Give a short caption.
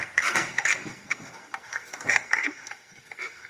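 Someone climbing a wooden stepladder: a run of irregular knocks, creaks and clicks from feet and hands on the rungs.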